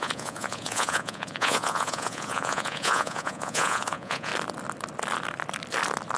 IJmuiden, Nederlands - Walking on shells
Walking on shells. It's an accumulation of Solen. It's the particularity of the Zuid-Holland beaches.